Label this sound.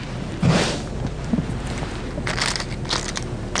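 aluminium foil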